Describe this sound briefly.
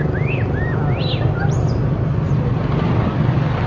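Steady low motor hum.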